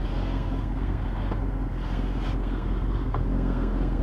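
Kawasaki ZX-10R's inline-four engine running steadily at low revs once warmed up.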